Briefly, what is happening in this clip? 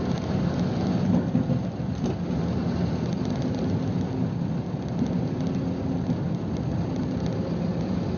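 City bus running through town, heard from inside the cabin: a steady low engine and road rumble.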